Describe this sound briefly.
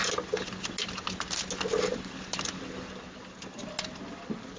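Socket ratchet clicking and metal clinking as the bolts holding the crown wheel to the differential carrier are loosened and removed, in scattered small ticks.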